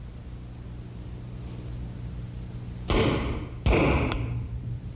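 Two sharp knocks of a metal hand tool against wood, each with a short metallic ring, about three-quarters of a second apart, followed by a faint click.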